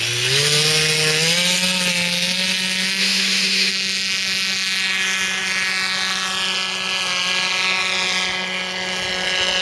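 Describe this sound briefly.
Small engine of a large model autogyro.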